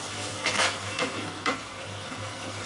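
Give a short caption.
Leather cord being handled and pulled tight while wrapping a walking-staff handle: several short scratchy rustles and clicks.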